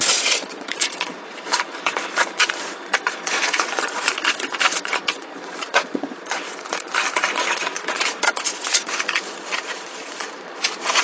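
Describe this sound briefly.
Grocery delivery packaging being handled and unpacked by hand: dense crinkling and rustling with many small sharp crackles and taps.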